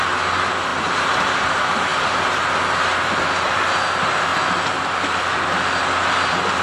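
Front-end wheel loader's diesel engine running steadily under load as it moves a locomotive along the rails.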